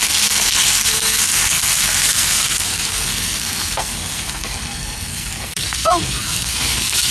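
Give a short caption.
Fish sizzling on a hot corrugated metal sheet over an open wood fire: a steady hiss with scattered sharp pops.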